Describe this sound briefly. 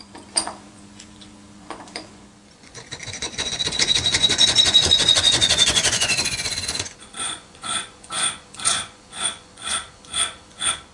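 Small milling machine's end mill cutting a metal engine part, a loud, steady cut with ringing tones.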